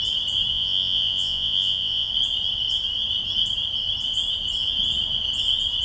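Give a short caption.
Pond frogs calling in a dense, steady, high-pitched spring chorus, with short higher chirps scattered over it.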